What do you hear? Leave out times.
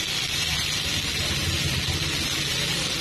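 Chicken pieces and marinated fish sizzling on a ridged grill pan: a steady hiss, with a low hum underneath.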